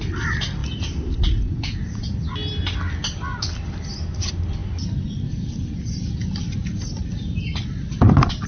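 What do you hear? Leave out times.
Green mangoes dropped into a plastic basin.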